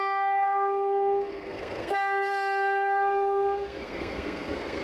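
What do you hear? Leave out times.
Romanian 060-DA (LDE2100) diesel-electric freight locomotive sounding its horn in four blasts on one steady pitch.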